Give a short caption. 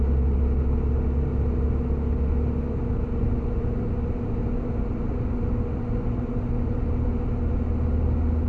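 A car driving, heard from inside the cabin: engine and road noise with a steady hum throughout.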